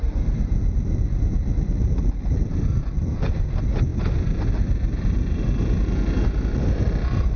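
Wind buffeting the microphone with road and engine noise from a moving motorcycle: a loud, steady low rumble.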